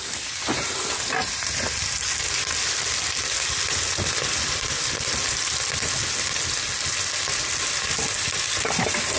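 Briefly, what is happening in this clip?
Food sizzling and frying in oil in a pot over an open wood fire: a steady hiss with many scattered sharp clicks.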